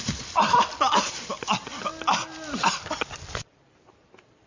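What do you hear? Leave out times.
A log carried by two running men slams into a tree trunk with a loud thud, and they cry out and yell as they are thrown to the ground.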